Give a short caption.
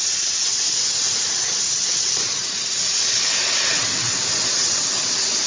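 CNC plasma cutter's torch cutting steel plate: a loud, steady hiss that dips briefly a few times.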